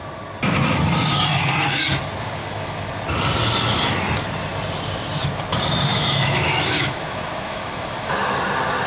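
Knife blade scraped along a flat sharpening stone in three long strokes, the first and last louder, each of those two ending in a brief sharp scrape as the edge runs off the stone.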